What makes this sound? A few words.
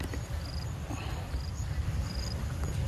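insect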